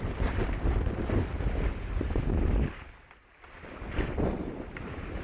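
Wind buffeting the microphone on a sailboat in about 12 knots of wind, with water rushing along the hull. The buffeting drops away briefly about three seconds in, then picks up again.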